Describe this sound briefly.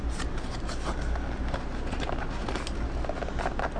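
A small cardboard retail box and its plastic wrapping are handled, giving scattered light taps and crinkles over a steady background whir.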